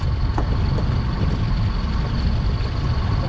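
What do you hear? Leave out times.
Strong wind rumbling on the microphone over the steady hum of a boat's motor, which carries a thin high whine.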